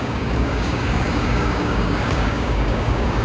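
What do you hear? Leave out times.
Steady low rumble of outdoor city traffic, slowly getting louder.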